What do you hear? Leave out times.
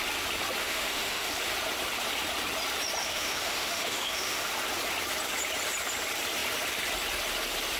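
Steady, faint rush of a small forest stream running over stones.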